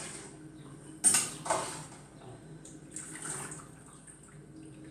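A metal utensil clinking a few times against an enamel pot, with water dripping and splashing, as blanched leaves are lifted out of the hot water onto a plate. The loudest clinks come two in quick succession about a second in.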